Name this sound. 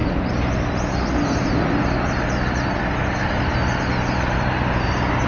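traffic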